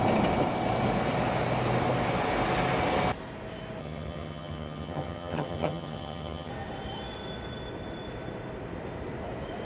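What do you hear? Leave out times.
A city tram passing close, with steady rolling and wheel noise on the rails.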